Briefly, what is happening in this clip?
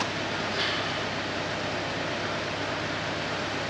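Steady rushing noise of running machinery or ventilation in a workshop.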